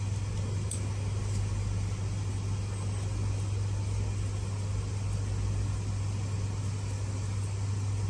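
Steady low background hum with faint hiss, and a single light click about half a second in.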